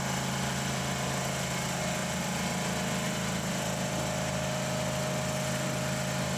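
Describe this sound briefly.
Small gasoline engine running steadily at an even speed, a constant hum with no change in pitch.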